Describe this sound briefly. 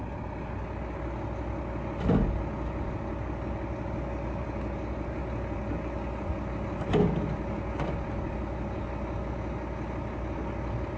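Mack LEU garbage truck's engine running steadily at a raised speed with a held whine.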